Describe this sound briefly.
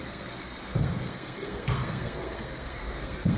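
Jokgu ball being kicked and bouncing on the court: three dull thuds.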